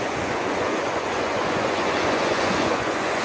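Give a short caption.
Small sea waves breaking close by and washing up a sandy beach.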